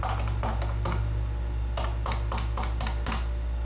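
Keys of a handheld calculator being pressed, about a dozen light clicks in quick, uneven runs, over a steady low hum.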